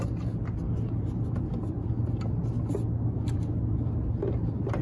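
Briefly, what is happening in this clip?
Scattered light clicks and taps from hands working parts in a car's engine bay while fitting an oil filter.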